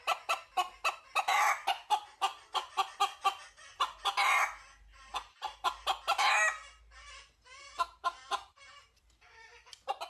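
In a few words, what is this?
junglefowl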